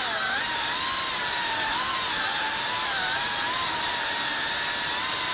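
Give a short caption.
Tiny FPV whoop drone's motors and propellers whining loudly.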